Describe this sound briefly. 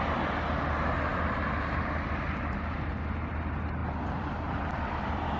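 Road traffic passing continuously, cars swelling and fading one after another.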